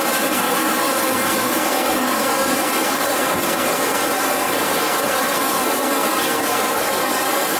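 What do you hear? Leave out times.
The rain of a 'Pavilion of Rain' installation falling steadily as a constant rush of water, with a steady hum running through it. It does not change or let up.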